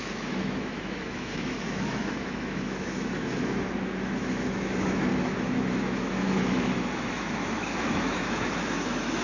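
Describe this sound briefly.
City street traffic recorded on tape: a steady wash of passing vehicles.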